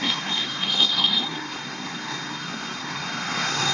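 Steady street traffic noise, with a short run of high-pitched tones about a second in.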